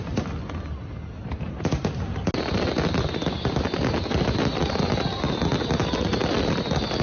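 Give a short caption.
Fireworks display firing a rapid barrage.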